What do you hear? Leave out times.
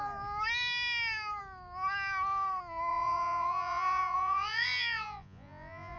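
Two cats yowling at each other in long, drawn-out, wavering howls that overlap at times.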